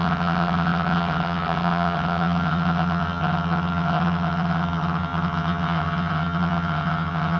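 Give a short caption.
1968 MGB GT race car's 1.8-litre B-series four-cylinder engine running at a high, nearly steady speed under load.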